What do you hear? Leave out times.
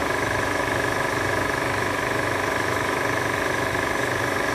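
Steady mechanical drone with several held tones, like a motor running at an even speed.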